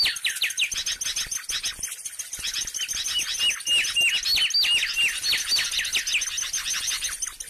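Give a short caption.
Mangrove whistler singing.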